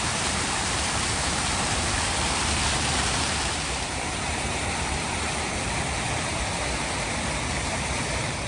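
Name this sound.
fountain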